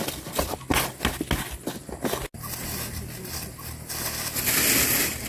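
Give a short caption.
Hands pressing and patting loose soil in a woven plastic sack.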